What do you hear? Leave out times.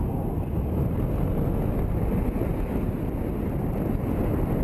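Riding noise from a camera on a moving motorcycle: steady low wind rumble on the microphone mixed with engine and road noise.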